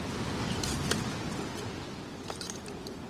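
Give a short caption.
Lumps of charcoal clinking and scraping against each other as they are stacked by hand onto a smouldering fire. The clicks come irregularly, in small clusters, over a steady background hiss.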